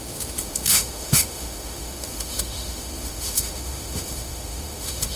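Small knife cutting slits into raw potatoes on a metal skewer. There are a few faint short clicks as the blade cuts and reaches the skewer, the loudest about a second in.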